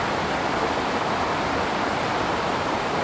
雞母嶺街6-7號, Gongliao Dist., New Taipei City - Stream sound
Stream sound
Zoom H2n MS+XY
Jimuling Street, 6-7號號